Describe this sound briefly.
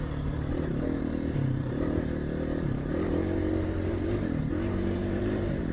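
KTM 350 EXC-F dirt bike's four-stroke single-cylinder engine being ridden off-road, its note rising and falling with the throttle.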